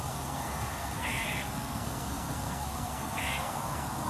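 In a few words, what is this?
bird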